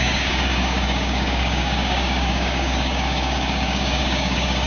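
Kawasaki Versys-X 250's parallel-twin engine idling steadily.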